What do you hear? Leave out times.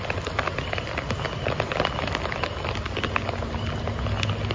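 Steady rain falling on the creek: a dense, even patter of many small drops.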